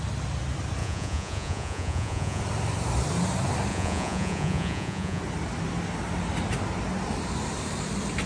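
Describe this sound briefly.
Street traffic ambience.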